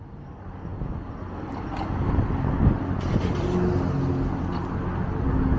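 Street traffic: a motor vehicle's low engine and road rumble growing louder about a second in, then holding steady as it passes close by.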